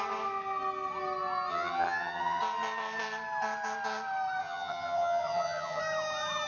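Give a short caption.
Several emergency-vehicle sirens from a fire engine, a rescue squad truck and an ambulance sound together, overlapping. Early on, slow wailing tones slide downward.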